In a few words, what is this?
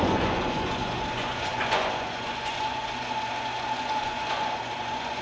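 chain hoist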